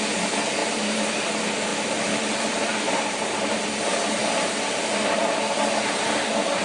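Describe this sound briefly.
Gas torch burning steadily with a constant hiss, with a few steady low hums underneath.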